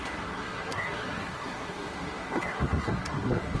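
Wind rumbling on a phone's microphone outdoors, stronger in the second half, with a few faint footstep-like clicks and two faint, short high beeps about one second and nearly three seconds in.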